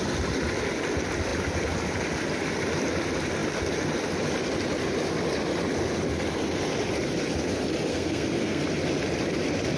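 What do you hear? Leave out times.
Shallow creek water running over rocks, a steady, even wash of sound.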